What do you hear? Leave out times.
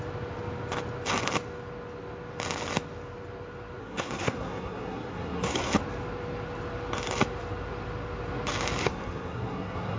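Stick-welding arc on thin 0.8 mm steel tube.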